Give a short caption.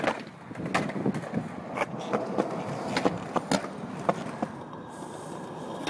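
Skateboard rolling on concrete.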